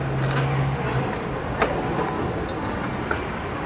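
Scattered light clicks and knocks as hands work the Suzuki TS185ER's white plastic oil tank and its fittings loose, with a low steady hum in the first second or so.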